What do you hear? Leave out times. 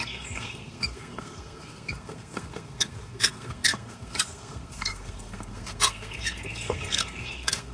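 Screwdriver turning the worm screw of a worm-drive hose clamp on a Kubota L3240 tractor's upper radiator hose at the thermostat housing.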